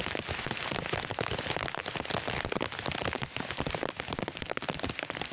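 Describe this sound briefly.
Heavy downpour of rain pattering on hard surfaces, with a steady hiss and many sharp drop hits close by.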